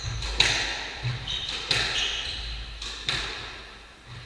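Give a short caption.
Squash rally: the ball cracks off the rackets and the walls again and again, with shoes squeaking on the wooden court floor between the shots, all echoing in the hall.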